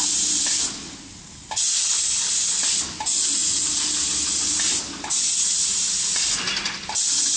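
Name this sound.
spray gun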